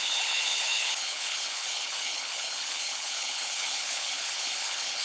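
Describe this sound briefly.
Cordless drill spinning a cylinder hone inside a bore of a cast-iron Holden 304 V8 block, the hone rasping against the cylinder wall.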